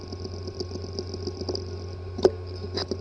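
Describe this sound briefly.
Hard drive with a physically damaged disk assembly running.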